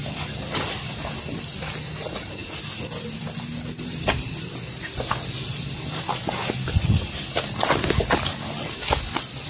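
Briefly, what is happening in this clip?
Crickets chirping steadily and high-pitched.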